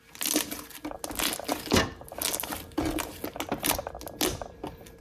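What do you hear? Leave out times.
Glue-and-cornstarch slime squeezed, pressed and stretched by hand, giving bursts of wet clicks, pops and crackles separated by quieter pauses.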